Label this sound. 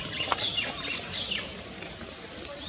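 birds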